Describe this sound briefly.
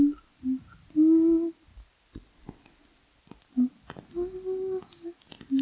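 A woman humming a slow, wordless tune with her mouth closed: short low notes broken by a few longer held ones, in phrases with brief pauses. A few faint clicks fall between the phrases.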